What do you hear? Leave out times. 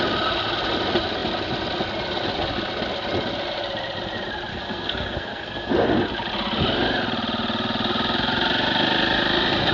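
KTM 450 EXC single-cylinder four-stroke trail bike engine running under way on a stony track.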